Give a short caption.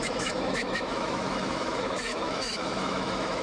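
Small bench belt sander running steadily, with a knife blade touched to the belt in short repeated passes that add a grinding hiss: regrinding the broken tip of a pocketknife blade.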